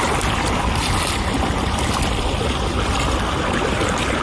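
Irrigation water from a pump set flowing steadily across a dry ploughed field, flooding it before sowing.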